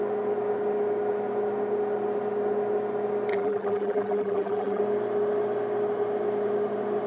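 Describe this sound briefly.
Microwave oven running with a steady hum, heard from inside the cooking cavity.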